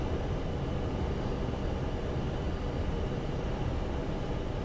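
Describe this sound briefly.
Steady loud cockpit noise of an Airbus A320 on final approach in landing configuration: a rush of airflow with engine hum and a few steady tones.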